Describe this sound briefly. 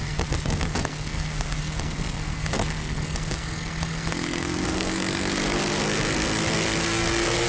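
Motorcycle engine running under way.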